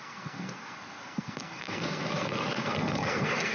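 Metal gyroscope apparatus being handled on a tabletop: a few light clicks and knocks, then from about halfway a busier stretch of metal rattling, tapping and scraping as it is set down and positioned.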